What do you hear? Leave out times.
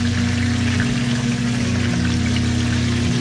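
Pork chops frying in hot oil in a skillet: a steady crackling sizzle, with a few small pops as the chops are turned over with tongs.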